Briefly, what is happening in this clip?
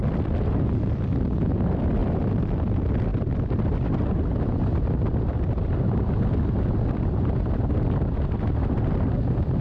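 Steady wind rush buffeting the microphone on a Can-Am Ryker Rally three-wheeler riding at road speed, with the machine's engine and road noise underneath.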